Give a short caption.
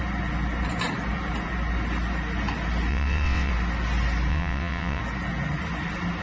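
Pass-through glass washing machine running steadily, its rotating brush heads and mesh-belt conveyor giving a constant mechanical noise with a low hum.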